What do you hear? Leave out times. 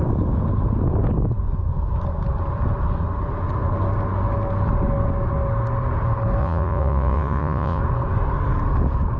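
Onewheel XR electric board's hub motor whining as it rides along, its pitch wavering slightly with speed. Over it is a steady rumble of wind on the microphone.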